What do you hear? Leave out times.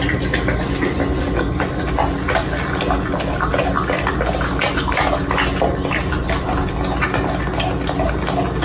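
Dog chewing a whole raw chicken, with wet smacking and many short, sharp crunches.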